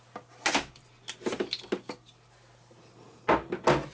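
Power and communication cables being handled and plugged in at the back of a 3D printer: scattered short clicks, knocks and rustles, with a louder cluster near the end.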